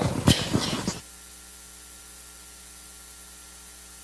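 About a second of knocks and rustles from a handheld microphone being handled. Then a steady electrical mains hum with a stack of even overtones comes through the sound system.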